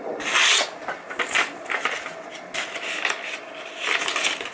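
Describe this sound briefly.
Freshly sharpened kitchen knife slicing through a sheet of magazine paper to test the edge: many quick slicing strokes.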